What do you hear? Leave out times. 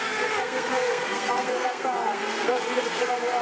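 Several autocross racing buggies running on a dirt track, their engines revving up and down through the gears in a continuous overlapping sound.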